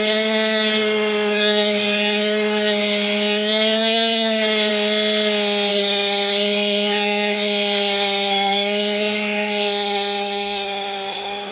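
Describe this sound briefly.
Stihl two-stroke chainsaw running at high revs, cutting along a log, its pitch steady.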